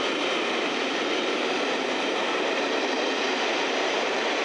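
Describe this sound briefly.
A rake of Pullman coaches rolling past at speed.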